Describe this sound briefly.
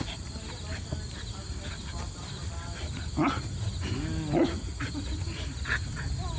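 A 4-month-old puppy barking at a rag being worked in front of it.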